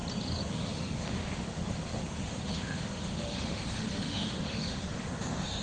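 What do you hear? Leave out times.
Outdoor ambience.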